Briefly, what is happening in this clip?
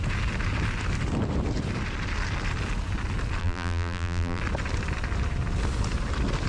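Wind buffeting the microphone with a steady low rumble, the noise of riding along a trail.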